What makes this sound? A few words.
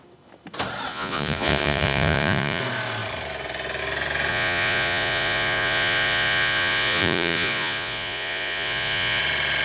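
car engine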